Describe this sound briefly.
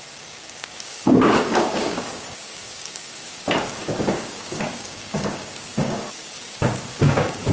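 Food sizzling faintly in a frying pan while a wooden spatula stirs it, making a string of irregular taps and scrapes against the pan.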